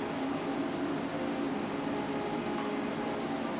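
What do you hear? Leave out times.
CNC lathe running steadily as its cutting tool turns a large metal ring, a continuous machine noise with no breaks.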